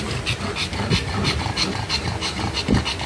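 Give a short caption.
Mother pug panting rapidly and evenly while in labour, delivering her puppies.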